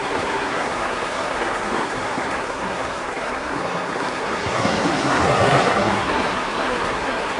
binz: strand - the city, the country & me: beach
waves
the city, the country & me: march 4, 2013